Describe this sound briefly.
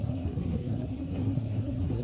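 NHRA Pro Stock drag car's 500-cubic-inch naturally aspirated V8, heard from inside the cockpit, running loudly and steadily with the car standing still.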